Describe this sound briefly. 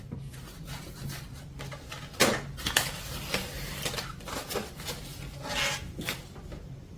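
Self-adhesive sealing tape being unrolled and its paper backing peeled off, with irregular crinkling, rustling and crackling as the backing and tape are handled and pressed into place.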